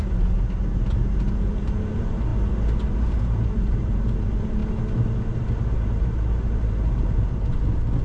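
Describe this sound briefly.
Inside a moving MMI Urby LE CNG city bus: its Iveco 3-litre CNG engine runs under load with a heavy road rumble. The engine note rises and drops back several times as the bus pulls away and changes speed. A steady hiss of air draught runs underneath.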